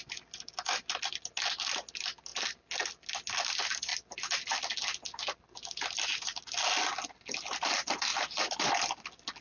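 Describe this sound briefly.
Foil wrapper of a 2015 Bowman Draft jumbo baseball-card pack crinkling and tearing as it is pulled open by hand, in quick irregular rustles with short pauses.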